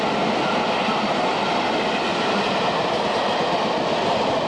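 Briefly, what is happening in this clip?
GWR Castle Class 4-6-0 steam locomotive approaching at speed with a loaded train, growing louder.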